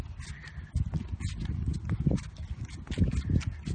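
Footsteps walking along a sidewalk: a run of low, muffled knocks, several a second.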